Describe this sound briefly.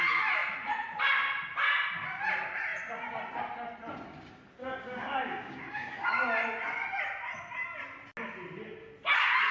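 Small dog barking and yapping excitedly in rapid high-pitched runs with short breaks, while running an agility course.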